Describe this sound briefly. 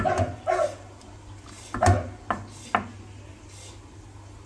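Glass pot lid with a metal rim clinking and knocking against the pot as it is lifted off, in a string of separate clatters of cookware.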